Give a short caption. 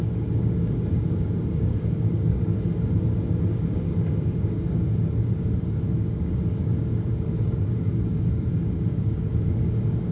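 Cabin noise of a Boeing 777-200ER heard from a window seat beside its GE90 engine on approach: a steady low drone of engines and airflow with a constant hum.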